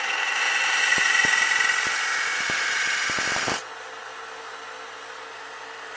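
Central Machinery 1x30 belt grinder grinding a bevel on a knife blade made from an old steel file: a steady hiss of the abrasive belt against the steel with a faint whine from the machine. It cuts off suddenly about three and a half seconds in.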